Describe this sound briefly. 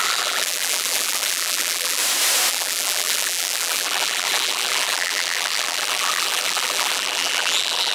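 Water cascading down an indoor waterfall, a steady loud rush.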